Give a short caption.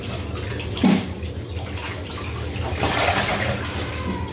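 Kitchen tap running into a sink while dishes are washed by hand, with several sharp clinks and knocks of crockery and pans.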